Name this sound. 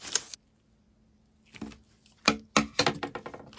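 appliance fan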